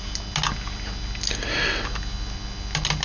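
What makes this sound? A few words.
computer keyboard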